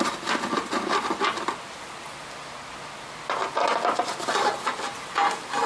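A screwdriver turning out the screws of an electric water heater's access panel, making irregular small clicks and scrapes. They come in two bouts with a pause of about a second and a half between them.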